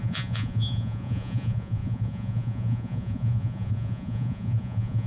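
A steady low hum throughout, with two sharp clicks close together about half a second in and a brief high tone just after.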